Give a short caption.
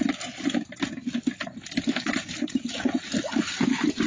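Shallow water splashing and sloshing in irregular bursts as a hand landing net scoops fish out of a netting fish trap, with a few brief sudden breaks.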